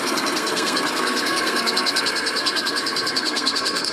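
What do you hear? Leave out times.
CNC milling machine drilling a stud hole in an air-cooled VW engine case to fit a case saver insert. The spindle and drill make a steady cutting noise with a fast, even pulsing.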